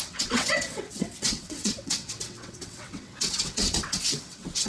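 A border collie and a young border collie puppy play-fighting: dog noises coming in short, irregular bursts, loudest a little after the middle.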